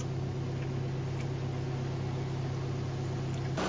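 Excavator's diesel engine running at a steady speed, heard from inside the cab as an even low hum. The engine sound changes abruptly just before the end.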